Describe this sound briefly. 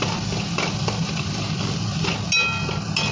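Chopped onion, garlic and capsicum sizzling in butter in an aluminium kadai while a metal spatula stirs them, scraping the pan with occasional clicks. A steady low hum runs underneath.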